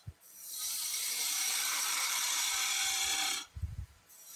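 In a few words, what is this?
wood lathe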